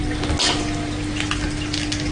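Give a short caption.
A few light clicks and taps from small plastic candy-kit pieces being handled.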